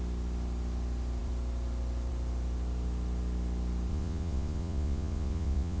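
Steady electrical hum made of several low tones, over a faint hiss: the background noise of an old videotape audio track with no programme sound on it.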